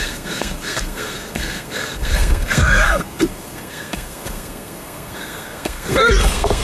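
Sheep straining with effort, two loud gasping grunts with a bending pitch: one about two and a half seconds in and one near the end, with quieter breathing and faint scuffing between them.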